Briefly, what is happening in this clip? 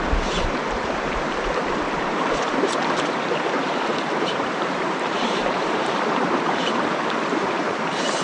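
Shallow mountain stream running steadily over rocks.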